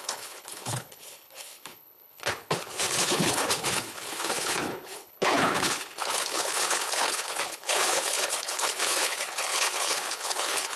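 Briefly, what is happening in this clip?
Cardboard shipping box being opened by hand.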